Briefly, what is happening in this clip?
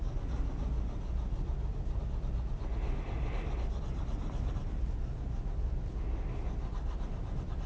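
Pencil shading on paper: a steady scratchy rubbing of graphite strokes going back and forth, louder in a few short spells.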